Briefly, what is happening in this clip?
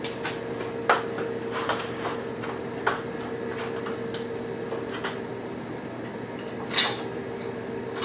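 Steel gantry crane parts and joint pins knocking and clinking together as they are fitted by hand.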